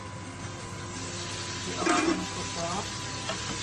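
Pork adobo with eggplant and green beans sizzling in a frying pan on a gas hob while a wooden spoon stirs it.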